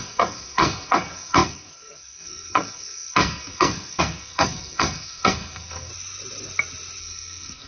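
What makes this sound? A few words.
hammer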